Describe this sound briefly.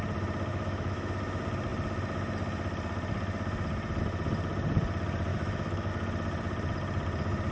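Small wooden boat's engine running steadily at an even speed.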